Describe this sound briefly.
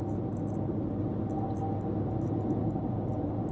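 Car cabin road noise at highway speed.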